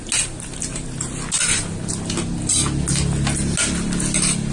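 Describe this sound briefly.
Small metal spoons clinking and scraping on plates as spicy chatpate, a crunchy puffed-rice snack, is scooped up, with mouth sounds of eating.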